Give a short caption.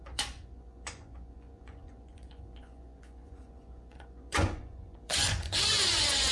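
Clicks and knocks from handling a SKIL circular saw.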